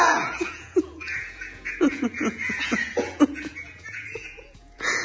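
People laughing: an excited cry that rises and falls right at the start, then a run of quick, short laughs about one and a half seconds in.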